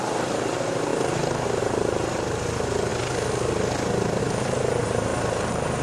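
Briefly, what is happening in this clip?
Medical helicopter hovering low and setting down on a grass field, its turbine and main rotor running steadily.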